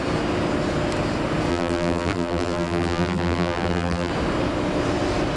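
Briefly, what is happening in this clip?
Steady drone of running machinery on a factory floor, with a constant low hum and no rhythm or change in pitch.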